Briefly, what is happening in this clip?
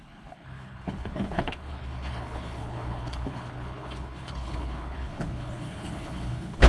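Steady low mechanical hum, like a car engine running.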